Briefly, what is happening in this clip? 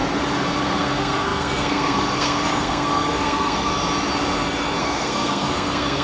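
Sawmill line machinery running steadily: a Perun multi-blade circular saw machine and its roller conveyors give a continuous hum and whine.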